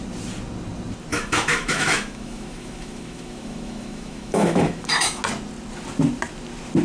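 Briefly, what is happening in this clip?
Stainless steel spoon and chopsticks clinking and knocking against a stainless steel bowl of noodle soup.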